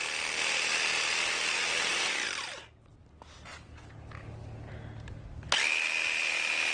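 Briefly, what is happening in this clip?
Ryobi jigsaw sawing through a goat's horn cores at the base of the skull: a steady, high-pitched saw whine.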